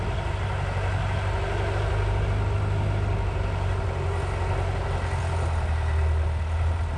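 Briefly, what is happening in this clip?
Tourist boat's engine running steadily under way, a loud, deep, unbroken drone.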